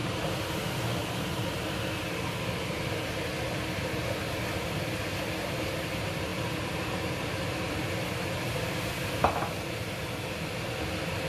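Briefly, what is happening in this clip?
Onions and ground spices sizzling steadily in a non-stick frying pan.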